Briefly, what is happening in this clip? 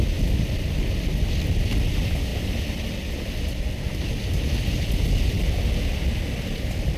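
Steady, gusty wind rumble on the microphone with a rain-like hiss of water splashing on the sea surface beside the boat.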